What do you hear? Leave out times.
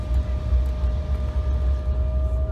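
Cabin noise inside an Embraer E-Jet airliner: a steady deep rumble from the engines and airflow.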